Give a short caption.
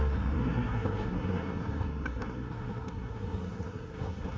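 Mini Cooper R56's 88 kW 1.6-litre four-cylinder, heard through an FSW full exhaust system from the catalytic converter back, from inside the open boot while driving. It revs up through a gear, eases off and runs steadily.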